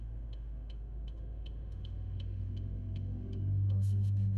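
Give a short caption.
Car engine idling while the car sits stopped, a steady low rumble heard from inside the cabin, with a fast, even ticking running throughout.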